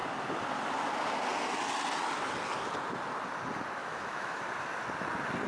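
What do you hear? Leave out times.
Road traffic noise from cars passing close by on a bridge roadway, with wind rushing on the microphone.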